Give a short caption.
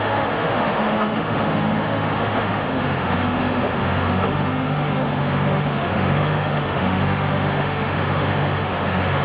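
Heavy off-road log truck diesel engines running hard under load through mud and water, a steady engine drone whose low tones shift as the load changes.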